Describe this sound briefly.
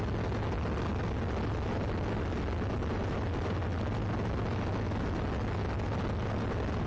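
Steady drone of a Zenith CH701 light aircraft's engine and propeller in level flight, with air rushing past, heard from inside the cockpit.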